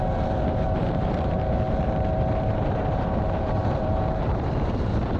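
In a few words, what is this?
train horn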